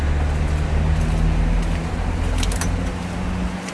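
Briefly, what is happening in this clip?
A motor vehicle's engine running close by.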